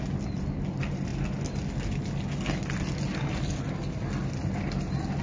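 Water from a garden hose spraying and pattering onto leafy potted plants, a steady hiss with a low hum underneath.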